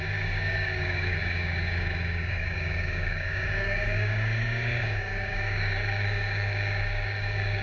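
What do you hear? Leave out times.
BMW K1300R motorcycle's inline-four engine running at road speed, its pitch rising and falling gently with the throttle.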